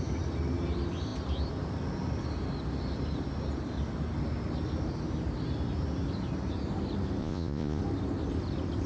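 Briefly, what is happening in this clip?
Birds chirping in a dawn chorus over a steady low hum of distant traffic.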